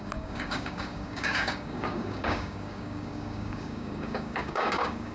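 Kitchen utensil drawer being rummaged: two sharp clacks at the start, then utensils clinking and knocking against each other, a single knock about halfway through and a short burst of clatter near the end, over a steady low hum.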